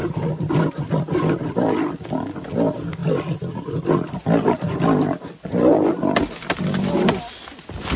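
Lion growling in a long string of rough, irregular bursts.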